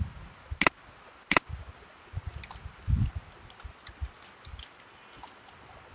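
Two sharp computer-mouse clicks about half a second in, then faint, quick keyboard taps as a password is typed, with a few soft low thumps.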